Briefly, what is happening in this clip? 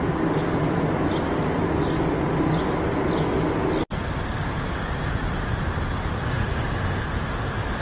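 City street ambience: a steady low rumble of traffic and machinery.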